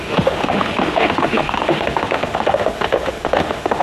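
A horse's hooves beating at a fast gait, a rapid, dense clatter of hoofbeats.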